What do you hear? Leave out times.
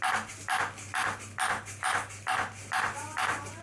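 Ping pong ball bouncing repeatedly on a robot's clear plastic plate.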